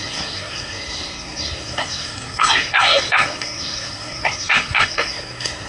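A small dog giving short, high yips in two quick bursts, about three seconds in and again about five seconds in.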